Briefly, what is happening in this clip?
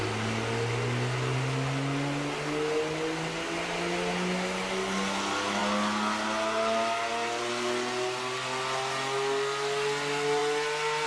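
Porsche 718 Spyder's 4.0-litre naturally aspirated flat-six, breathing through a Tubi Style catback exhaust, making a full-throttle pull on a dyno.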